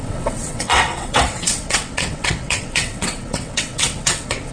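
Clam shells clicking and clacking against one another and the pan as they are pushed by hand into the noodles, a quick irregular run of sharp clicks, the loudest about a second in.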